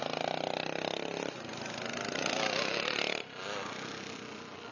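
Vintage motocross motorcycle engines buzzing and revving as bikes ride the track, one engine's pitch rising and falling. The sound drops off abruptly about three and a half seconds in, leaving a fainter engine noise.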